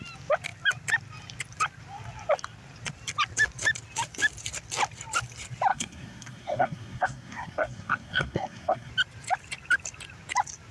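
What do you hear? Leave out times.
Grey francolin giving soft, scattered clucking notes while it scratches in loose soil, with faint ticks and scrapes from its feet in the dirt.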